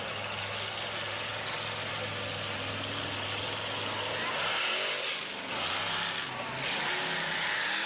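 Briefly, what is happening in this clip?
Lifted mud truck's engine running hard under load.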